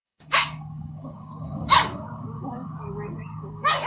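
A puppy's two short, sharp barks about a second and a half apart, then, just before the end, a Rottweiler's bark in reply. A low steady hum runs underneath.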